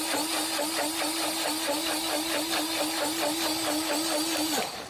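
Battery-powered portable juice-cup blender running with plain water inside as a rinse, a steady whir with a regular pulsing about five times a second. The motor switches off shortly before the end.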